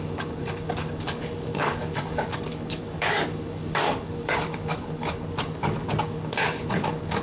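Kitchen knife chopping bell pepper on a cutting board: irregular knocks of the blade on the board, with a few longer scrapes as the pieces are pushed together. A faint steady hum runs underneath.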